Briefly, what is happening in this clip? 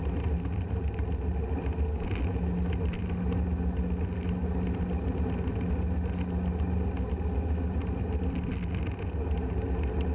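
Honda scooter's engine running steadily while riding along, with low rumble from wind and road on a microphone mounted on the scooter.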